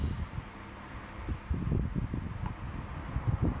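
Low, uneven rumble of air buffeting the microphone, coming and going in gusts.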